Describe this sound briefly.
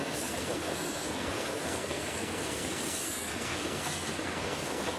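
Freight train cars rolling past: a steady, loud rumble of steel wheels on rail, with the rhythmic clickety-clack of wheels crossing rail joints. The cars are a mixed consist of boxcars, a tank car, covered hoppers and lumber flatcars.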